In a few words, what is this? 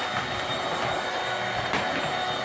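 vacuum cleaner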